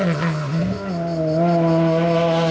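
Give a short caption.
Peugeot 208 R2b rally car's 1.6-litre four-cylinder engine revving hard, its note climbing and dropping through gear changes and lifts for the corners, in several passes joined by abrupt cuts. Tyres squeal in the bends.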